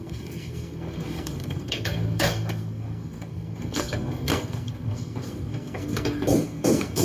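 Clicks and knocks of hard parts being handled, a few at first and then coming quickly near the end, over a steady low electrical hum that comes and goes.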